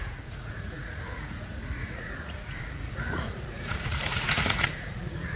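Crows cawing now and then in the background, with a burst of rushing noise lasting about a second near the end.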